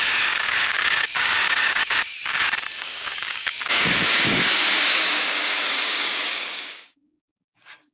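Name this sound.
angle grinder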